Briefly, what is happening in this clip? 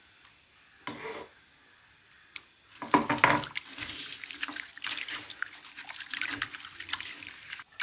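Raw papaya being cut and the pieces dropped into a clay pot of water.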